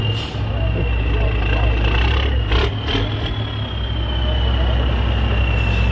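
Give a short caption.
Diesel engine of a bobtail semi-truck tractor drag racing.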